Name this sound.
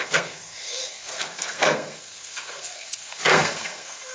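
grill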